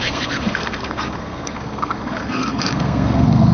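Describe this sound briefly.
A hooked Chinook salmon splashing at the surface beside a boat while the angler works a baitcasting reel, with scattered sharp clicks.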